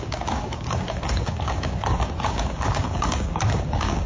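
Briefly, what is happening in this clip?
Horses' hooves striking the ground.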